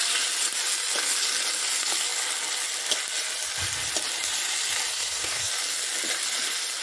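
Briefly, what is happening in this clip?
Chopped tomatoes and ground chilli, cumin and ginger paste sizzling steadily in hot mustard oil in a metal kadai: the masala being fried. A long flat steel spatula scrapes and stirs through it, adding scattered clicks.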